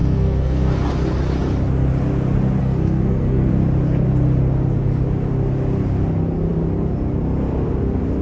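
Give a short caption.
Steady low drone of a boat engine on the river, holding an even pitch throughout.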